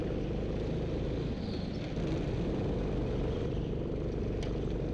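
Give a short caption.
Go-kart petrol engine running hard, heard close up from on board, its revs rising and falling again and again as the kart brakes and accelerates around the track.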